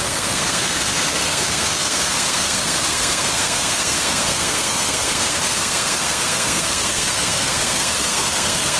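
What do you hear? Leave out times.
Tall waterfall crashing into a rocky plunge pool: a steady, even rush of falling water that does not change.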